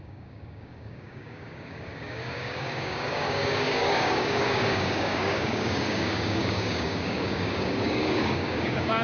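A field of Sportsman dirt late model race cars accelerating together at the green flag. Their engine noise swells from about one and a half seconds in, rising in pitch, then runs loud and steady as the pack goes by.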